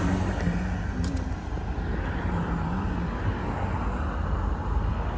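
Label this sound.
car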